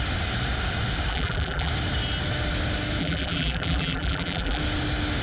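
CNC router running steadily: a continuous low rumble and hiss, with a faint steady whine that drops out for a while partway through.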